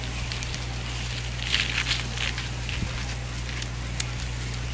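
Dry leaf litter crackling and rustling in short clusters of light clicks, busiest around two seconds in, over a steady low hum.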